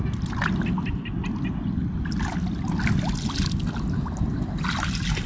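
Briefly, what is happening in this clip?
Shallow muddy water splashing and trickling as hands and a wooden stick work in it around a wire-mesh fish trap.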